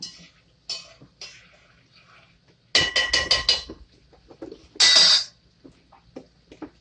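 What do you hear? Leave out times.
A metal spoon clinking and scraping against a stainless steel pot while the sofrito and tomato sauce base is stirred. There are scattered ringing clinks.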